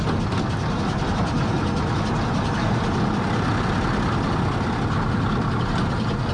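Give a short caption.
Big square baler running while baling straw: a loud, steady mechanical clatter of its chains, gears and moving parts, with the tractor engine driving it underneath.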